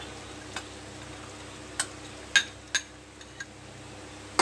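A few sharp, separate clinks of a steel spoon against the yogurt bowl and the rim of an aluminium karahi as yogurt is scraped into the pan, over a low steady background hiss. The loudest clink comes near the end.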